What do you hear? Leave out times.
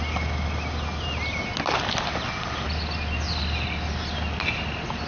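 Baseball infield practice: a few sharp cracks of the ball.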